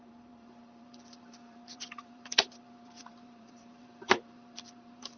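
Trading cards being handled and sorted by hand: scattered light clicks and rustles, with two sharper card taps, one about halfway through and one near four seconds in. A faint steady electrical hum sits underneath.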